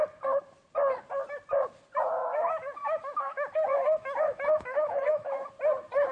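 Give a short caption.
A pack of beagles baying on a rabbit's track: a rapid, nearly continuous run of overlapping barks and bawls.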